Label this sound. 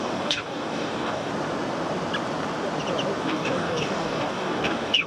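turnstone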